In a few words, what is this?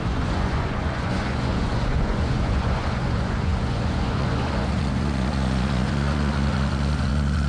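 airplane engine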